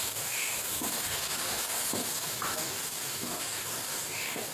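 Onion paste, just added to hot oil with cumin and ginger-garlic paste, frying in a non-stick pan with a steady sizzle. A spatula stirs it, scraping the pan about five times.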